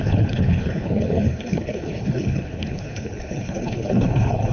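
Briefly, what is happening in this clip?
Underwater noise recorded by a GoPro in its waterproof housing.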